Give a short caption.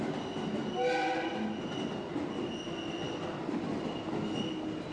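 JR West Yamatoji Line electric train running into the platform, its wheels squealing high on and off with a slowly falling motor tone under the running noise.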